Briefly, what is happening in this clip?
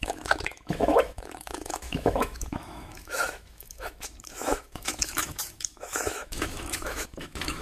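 Close-miked eating: a person biting and chewing dumplings.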